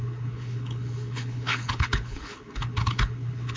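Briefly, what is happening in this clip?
Clicking and tapping at a computer keyboard and mouse.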